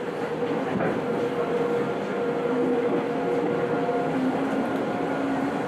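Tokyo Metro 10000 series train heard from inside the car: a steady hum and rumble with a few held tones, and one sharp knock about a second in.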